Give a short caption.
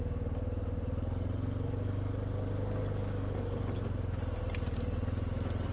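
Four-wheeler (ATV) engine running steadily under way, with dry twigs and brush snapping, crackling and scraping against the machine several times.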